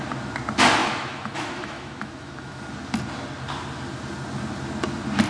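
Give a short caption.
Wooden spatula tapping and scraping against a small metal bowl while fish paste is scooped and shaped into Ise hanpei. There are many light taps throughout and two louder, longer scrapes in the later part, over a faint steady machinery hum.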